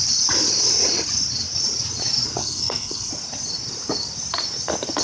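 Insects chirring steadily in a high band, with scattered sharp clicks and crackles of a plastic water bottle being pawed and bitten by a small dog, more frequent near the end.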